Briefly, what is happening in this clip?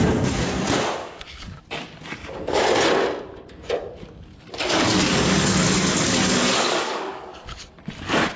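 Large sheet-metal road sign being handled and set down on a concrete floor, rattling and knocking.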